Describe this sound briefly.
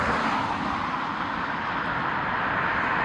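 Jet airliner passing on its landing approach.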